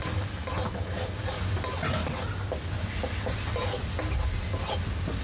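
Ginger-garlic paste and tomato masala sizzling in hot oil in a metal kadai. A metal spatula stirs and scrapes the pan, giving short scraping strokes over a steady hiss.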